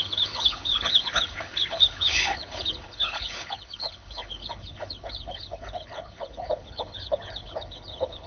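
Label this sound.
chicken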